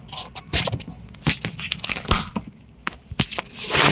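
Handling noise from a phone being moved and set in place: an irregular run of knocks, scrapes and rustles against the microphone, with the sharpest knock a little over two seconds in.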